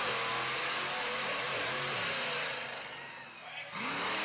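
Monster truck engine revving loudly, its pitch rising and falling. It eases off about three seconds in, then comes back in suddenly near the end.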